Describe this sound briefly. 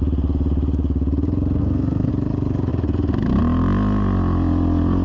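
Yamaha Raptor 700R ATV's single-cylinder four-stroke engine running through a full CT Racing exhaust while being ridden, the revs climbing and falling as the throttle is worked.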